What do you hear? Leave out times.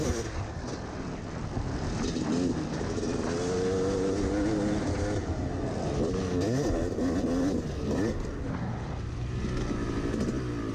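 Yamaha 250 two-stroke dirt bike engine under hard riding, its pitch climbing and dropping again and again as the rider accelerates, shifts and chops the throttle, heard close from the rider's helmet camera.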